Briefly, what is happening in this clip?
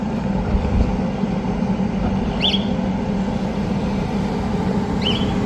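A steady low hum.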